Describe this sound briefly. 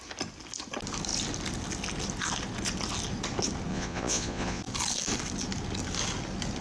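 Close-miked eating: crunching bites into breaded fried chicken tenders and chewing, with many sharp crunches.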